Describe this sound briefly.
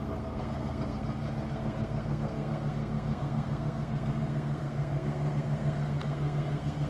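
1959 Plymouth Sport Fury's V8 idling steadily on its freshly rebuilt original Carter AFB four-barrel carburettor, heard from behind the car near the exhaust.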